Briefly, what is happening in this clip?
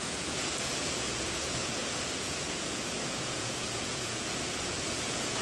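Steady rushing hiss that does not change, with no distinct knocks or thuds.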